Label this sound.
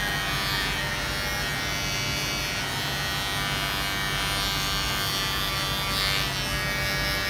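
hair clippers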